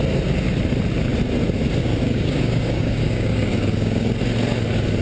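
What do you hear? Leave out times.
Motorcycle engine running while riding on a dirt trail, its pitch rising and falling again and again as the throttle opens and closes, over a steady rushing noise.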